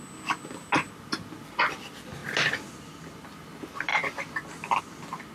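Cardboard camera box being opened by hand: a handful of faint, irregular clicks and light rustles as the lid flap is lifted and the paper inside is handled.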